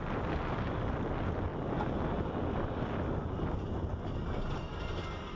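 Expedition Everest roller coaster train rolling along its steel track, with wind rushing over the microphone. The noise eases a little near the end as the train reaches the chain lift hill.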